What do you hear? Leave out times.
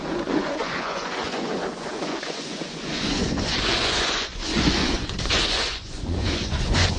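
Wind buffeting a moving action camera's microphone while snowboarding downhill.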